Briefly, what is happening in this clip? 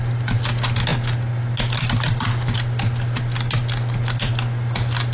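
Computer keyboard typing: scattered keystrokes in short, irregular runs over a steady low hum.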